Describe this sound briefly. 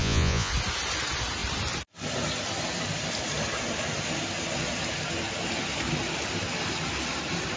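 Heavy rain falling.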